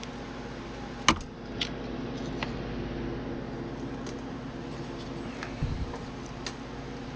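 Small hand tools clicking and tapping on a workbench: one sharp click about a second in, a few lighter clicks and a dull knock later, over a steady hum.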